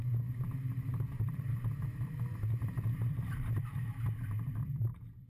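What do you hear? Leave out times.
Mazda Miata's stock 1.6-litre four-cylinder engine running hard at steady high revs while the car is drifted, heard from a camera mounted on the car's body.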